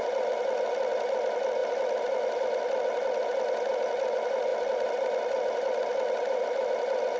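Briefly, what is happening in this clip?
An RC excavator's built-in sound module playing a simulated diesel engine idle through its small speaker. It is a steady, loud, buzzy engine rumble with a fast, even flutter.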